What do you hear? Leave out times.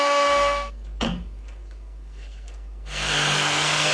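AEG MF 1400KE router running steadily while cutting a circle in a plywood insert plate.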